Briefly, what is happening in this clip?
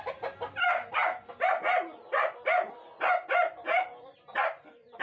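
Chickens clucking in quick runs of short calls.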